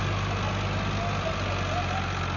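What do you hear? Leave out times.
Ford 4610 tractor's three-cylinder diesel engine running steadily under heavy load, pulling a loaded sugarcane trolley.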